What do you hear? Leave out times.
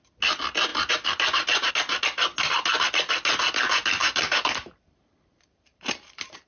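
A fine-toothed hand saw cutting through a plastic funnel in quick back-and-forth strokes, in several runs with short pauses between.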